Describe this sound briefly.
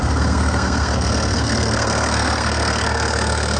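Fordson Super Major tractor's four-cylinder diesel engine idling steadily.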